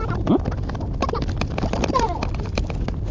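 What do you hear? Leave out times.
Irregular light clicks and clacks of hand tools and metal hardware as a car battery's hold-down bracket and cables are fitted back in place.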